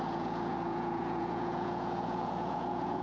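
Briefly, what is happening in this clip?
Tractor engine running while the tractor drives.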